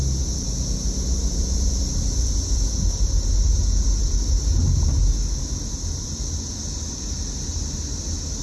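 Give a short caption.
A dense chorus of periodical cicadas, one steady high buzz without a break, heard from inside a moving car.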